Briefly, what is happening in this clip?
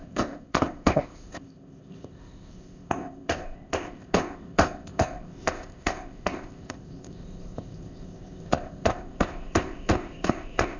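Wood chisel being struck again and again as it cuts a V-shaped notch into a wooden board, chipping the wood out.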